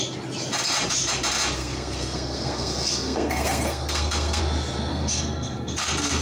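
Metal objects clinking and clattering in a few short clusters, over a low steady hum that begins about half a second in.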